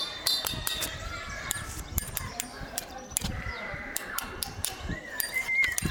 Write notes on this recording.
Walking through the public park, Metal railing and park life. Registred with SONY IC RECORDER ICD-PX440